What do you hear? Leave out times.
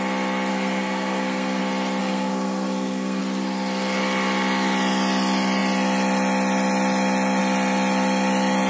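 Battery-powered knapsack sprayer's electric pump running with a steady hum, pushing fungicide into a drip irrigation line.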